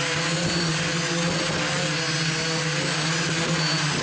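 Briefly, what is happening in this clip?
Electric motors and propellers of an IDEAFLY IFLY-4S quadcopter, heard from on board, humming steadily with a slightly wavering pitch.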